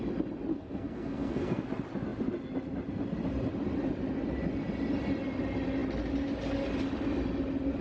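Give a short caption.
A long freight train of tank cars, boxcars and autoracks rolling past close by: a steady rumble of steel wheels on rail.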